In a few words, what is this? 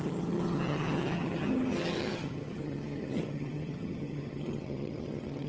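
motorcycle engine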